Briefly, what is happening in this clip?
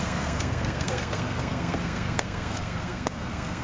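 A steady low engine hum, with scattered sharp clicks and taps over it.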